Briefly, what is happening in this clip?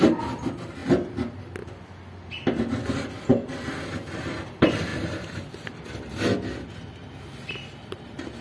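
Carpenter's pencil scratching across sheet metal as a cutting line is drawn, in short uneven strokes with a few sharper knocks of handling.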